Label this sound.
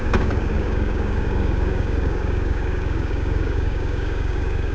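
motorcycle engine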